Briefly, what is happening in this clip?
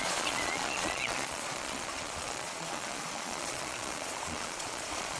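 Steady sound of flowing water.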